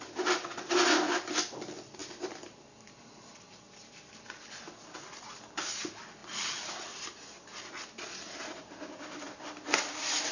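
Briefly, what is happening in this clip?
Paper and a thin plastic sheet rustling and crinkling in irregular bursts as hands handle them and roll the plastic into a cone.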